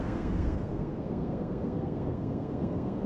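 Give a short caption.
Pacific surf washing in over a flat sandy beach: a continuous rush of breaking waves and foam, with a low rumble of wind on the microphone.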